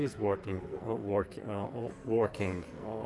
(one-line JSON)
{"title": "Columbus College of Arts & Design, walking two blocks south to get a sandwich - Old car dealership", "latitude": "39.96", "longitude": "-82.99", "altitude": "234", "timezone": "Europe/Berlin"}